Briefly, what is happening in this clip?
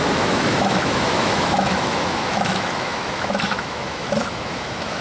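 Ocean surf breaking on a beach, a steady, loud wash of noise.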